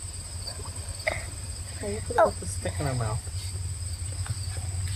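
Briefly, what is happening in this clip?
Sheltie puppies playing on grass: mostly quiet.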